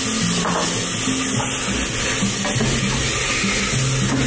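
Ground beef frying in a pan with olive oil, onion and garlic, sizzling steadily, with a few scrapes of a spoon stirring it.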